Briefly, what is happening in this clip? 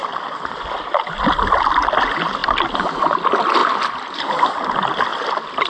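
Kayak paddle strokes in river water.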